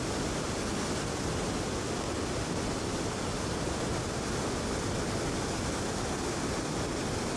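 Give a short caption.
Muskingum River in flood pouring over a low dam, a loud, steady rush of churning whitewater; the river is running very high after days of heavy rain.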